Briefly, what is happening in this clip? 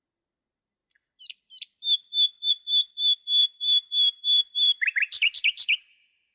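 Common nightingale singing.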